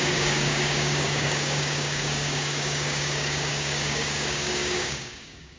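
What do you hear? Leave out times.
WashTec SoftCare2 Pro rollover car-wash gantry spraying water over a car: a loud, steady hiss over a constant pump hum.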